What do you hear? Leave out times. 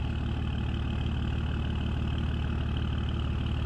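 Dodge Ram pickup's engine running steadily at low revs while the truck pulls on a tow cord.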